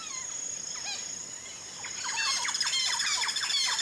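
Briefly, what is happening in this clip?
Turquoise-fronted parrots chattering in two long bursts of fast, overlapping chirps and squawks.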